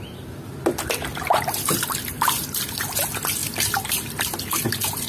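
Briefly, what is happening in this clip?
Water splashing and dripping as muddy plastic toys are swished and rinsed by hand in a tub of water.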